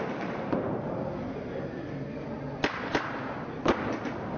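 Paintball markers firing scattered shots as sharp pops. There is one about a second in, two close together near three seconds, and a louder one near four seconds followed by a few quicker, fainter pops. All of it sits over a steady background din.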